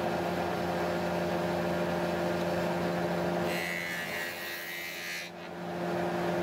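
Tenoning machine running with a low, steady hum. For about two seconds past the middle the sound shifts to a brighter hiss, then settles back to the hum.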